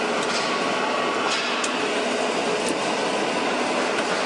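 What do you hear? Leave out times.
Glazed-tile roll forming machine running, its rollers forming steel sheet into tile profile with a steady mechanical noise and a faint hum underneath.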